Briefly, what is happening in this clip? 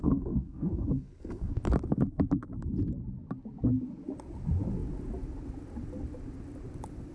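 Water moving around an action camera held underwater, heard through its waterproof housing: a muffled low rumble with scattered clicks and knocks.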